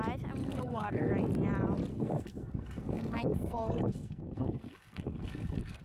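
Voices without clear words, heard several times, over a steady low rumble of wind on the microphone and shallow sea water.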